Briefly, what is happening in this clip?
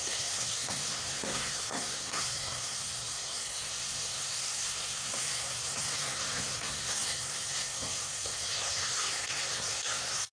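Boneless chicken pieces sizzling as they fry in hot oil in a metal pan, stirred with a wooden spoon that clicks and scrapes against the pan now and then.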